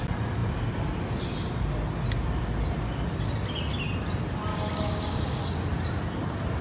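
Outdoor ambience: a steady high-pitched insect trill with scattered short chirps, over a low steady rumble.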